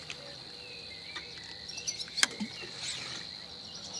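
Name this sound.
insect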